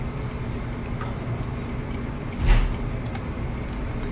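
Scattered faint clicks of a computer mouse and keyboard over a low steady hum, with one brief louder muffled noise a little past halfway through.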